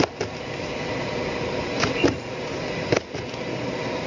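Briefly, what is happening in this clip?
Hands slapping a stack of hot, freshly cooked Kerala porottas, the beating that loosens the layers and keeps them soft.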